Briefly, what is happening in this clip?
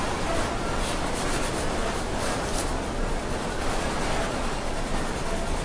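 Pencil shading on paper.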